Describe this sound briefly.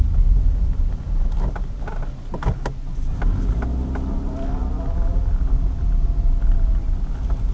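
Car driving, heard from inside the cabin: a steady low rumble of engine and road noise.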